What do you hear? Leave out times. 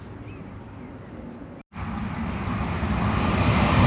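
An electric train passing close by.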